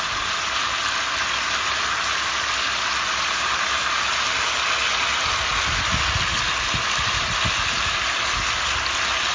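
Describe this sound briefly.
Pork shoulder steaks frying in a pan of butter and olive oil, a steady sizzle as the juices they released boil off.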